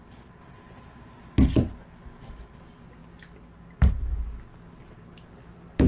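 Knocks on a desk as a mug is put down and handled: a quick double knock about one and a half seconds in, a heavier thump with a short low thud at about four seconds, and a single sharp knock near the end.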